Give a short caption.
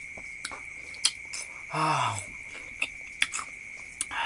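Biting into and chewing crisp, juicy belimbing wuluh (bilimbi) fruit, heard as many short, sharp crunches and wet mouth clicks.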